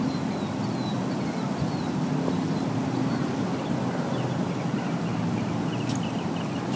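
Wheels of a rollator walker rolling slowly along a concrete sidewalk: a low, steady rumble with an occasional sharp click. Faint short chirps of birds sound above it.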